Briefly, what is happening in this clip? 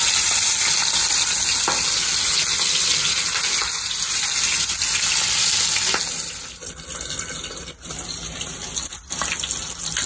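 Rohu fish steaks shallow-frying in hot mustard oil in a kadai, with a loud, steady sizzle.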